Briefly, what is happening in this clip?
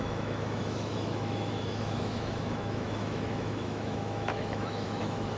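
Steady jet aircraft engine noise heard from a distance across the airfield.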